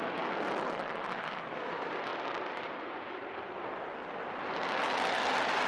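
McDonnell Douglas F-15E Strike Eagle's twin turbofans running at take-off power, a loud, continuous jet noise. It eases a little about three seconds in, then swells louder and brighter about five seconds in as the jet passes.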